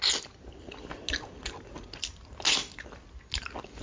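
Close-up crunchy chewing of fried fish: a string of short, crisp crunches at irregular intervals, the loudest about two and a half seconds in.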